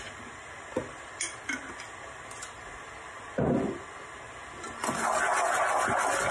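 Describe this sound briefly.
A few light clicks and one loud knock of kitchen things being handled.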